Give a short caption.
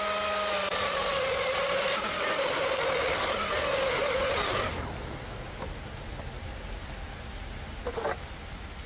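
Husqvarna Power Axe 350i battery chainsaw running on turbo mode and cutting through a log.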